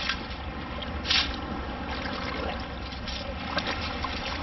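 Water splashing and draining out of a perforated titanium sand scoop as it is lifted from shallow sea water and shaken, with one short, louder splash about a second in.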